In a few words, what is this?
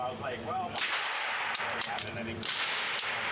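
pistol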